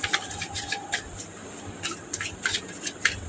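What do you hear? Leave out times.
Tarot cards handled in the hands: faint scattered clicks and rustles of card edges rubbing as cards are slid through the deck.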